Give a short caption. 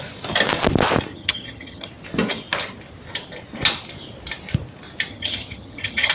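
Irregular metallic clicks and clinks of bolts, washers and a hand wrench against a flail mower's sheet-steel deck while fastening hardware.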